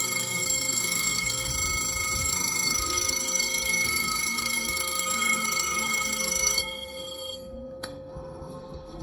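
Level-crossing warning bell ringing steadily as the barriers lower, cutting off abruptly about six and a half seconds in. A single sharp click follows about a second later.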